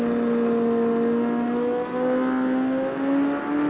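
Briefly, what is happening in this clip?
Suzuki GSX-R1000 sportbike's inline-four engine running at speed under steady throttle, its note holding nearly one pitch.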